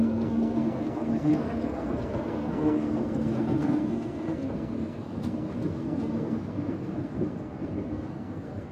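Class 33 diesel-electric locomotive's Sulzer eight-cylinder engine running as the locomotive passes close by at walking pace, with a few sharp clicks. The engine sound eases off over the second half as the locomotive draws away.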